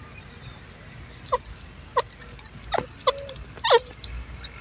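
Grey francolin giving faint, short calls, about six spaced through a few seconds, each a quick downward-falling chirp.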